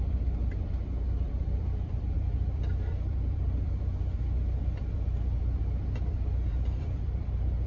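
Semi-truck's diesel engine idling, a steady low rumble heard inside the cab. A few faint clicks of a metal spatula against the griddle come through over it.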